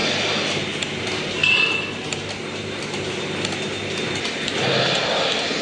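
Milking parlour machinery running steadily, a mechanical hum with light clinks of metal and a short high squeak about two seconds in.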